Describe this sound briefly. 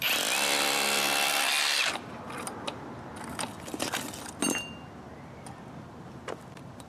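Avhrit cordless hammer drill in hammer mode, driving a masonry bit into cemented-together bricks to break them apart.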